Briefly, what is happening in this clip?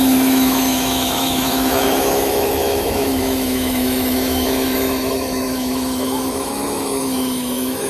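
Handheld motorised rotary brush running steadily with a held motor hum as its bristle drum spins against artificial turf, brushing up the matted pile.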